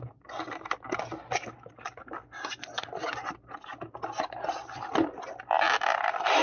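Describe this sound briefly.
A cardboard card-deck box being handled and opened by hand. Light scattered taps and scratches give way to steady rustling and scraping of cardboard.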